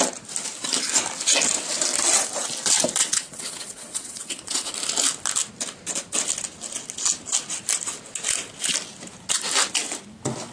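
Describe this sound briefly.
Dry autumn leaves rustling and crackling in irregular bursts as a ferret scampers and burrows through them. The rustling comes on and off.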